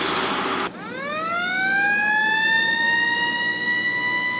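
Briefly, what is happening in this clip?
Fire engine sirens across several spliced clips.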